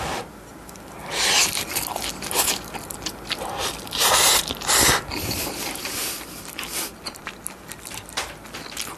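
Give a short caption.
Eating cheese-topped instant ramyeon noodles.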